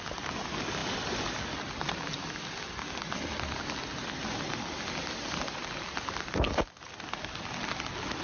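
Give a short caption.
Steady hiss of rain falling, with small waves washing onto a sandy shore.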